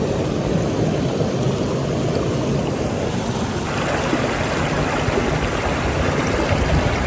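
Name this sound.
stream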